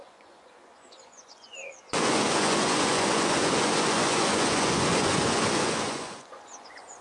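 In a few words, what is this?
river water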